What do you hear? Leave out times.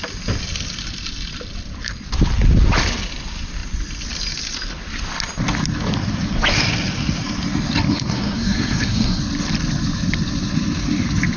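Cheap spinning reel being cranked while a jerkbait is worked back, with clicks and rustles from handling the rod.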